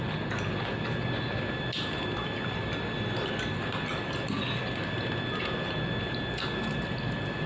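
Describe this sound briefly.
Eating by hand from a steel plate: fingers squishing and mixing rice with dal and curry, soft chewing, and scattered wet clicks and smacks.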